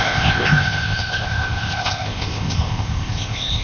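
Caged quails chirping and clucking in short, high calls, with one long steady held note during the first two seconds.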